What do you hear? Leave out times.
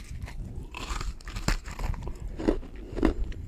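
Close-miked crunching and chewing of chunks of humidifier freezer frost: a steady run of sharp, irregular crunches as the frost is bitten and chewed.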